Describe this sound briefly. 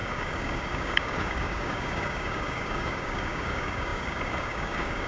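Steady wind and engine noise of a Yamaha DragStar Classic V-twin cruiser ridden at an even speed, heard from a camera on the bike.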